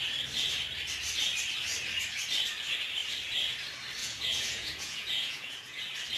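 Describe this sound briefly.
Many budgerigars chirping and chattering without pause, a dense high twittering that keeps up at a steady level.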